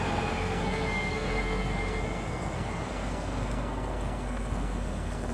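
Heavy tractor-trailer truck's diesel engine running at low speed as the loaded low-bed trailer moves off, a steady noise with a low hum underneath.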